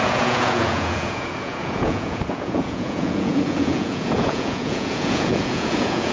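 Diesel-hauled freight train passing close at speed: the locomotive's engine running loud as it goes by, then the rumble and clatter of a long rake of hopper wagons, with occasional sharp wheel knocks and wind buffeting the microphone.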